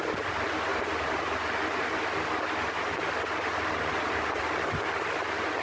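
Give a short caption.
Electric fan running steadily: an even rush of air with a faint low motor hum underneath.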